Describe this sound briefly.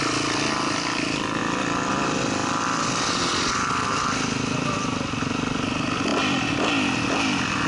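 Yamaha motocross bike's engine running steadily at low revs while ridden slowly.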